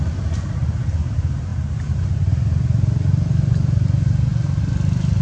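A motor engine running steadily with a low hum, a little louder from about halfway through, with a few faint ticks.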